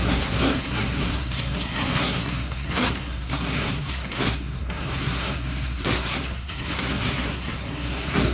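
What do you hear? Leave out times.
Plastic packaging rustling and crinkling as plastic-bagged cricket batting pads are pulled out of a large plastic sack and set down, with about half a dozen sharp knocks scattered through. A steady low hum runs underneath.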